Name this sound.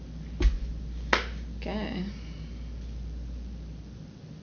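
click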